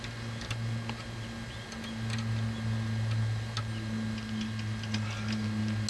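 Scattered light clicks and ticks of metal control linkages and ball links being moved by hand on a homemade coaxial model helicopter's rotor head, over a steady low hum.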